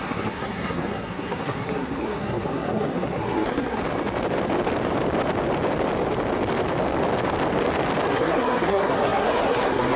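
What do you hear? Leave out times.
Kitfox 3 floatplane's Rotax 670 two-stroke engine at full takeoff power.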